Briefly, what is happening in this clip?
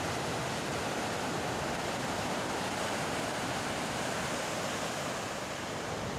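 Caribbean Sea surf.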